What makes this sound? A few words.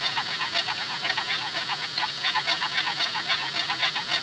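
spoon stirring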